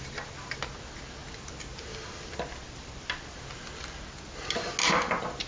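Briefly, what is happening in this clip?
Light clicks and taps of a game controller's plastic case and circuit board being handled and fitted back together.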